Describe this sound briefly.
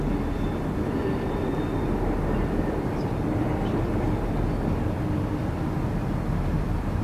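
Steady low rumble of a train approaching in the distance, with a faint wavering hum over it.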